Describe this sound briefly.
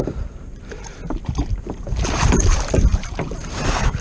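Water splashing as a gaffed dogtooth tuna thrashes at the side of a plastic fishing kayak, with scattered knocks against the hull.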